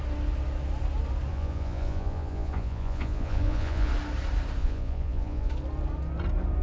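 Doosan excavator's diesel engine and hydraulics running under load. A whine rises in pitch twice as the machine works, with a few sharp knocks in between.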